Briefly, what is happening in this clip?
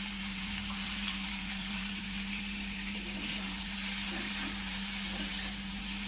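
Drumstick, brinjal and tomato pieces sizzling steadily as they fry in oil in an iron kadai.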